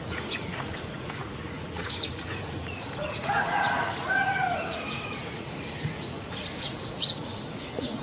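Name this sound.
rooster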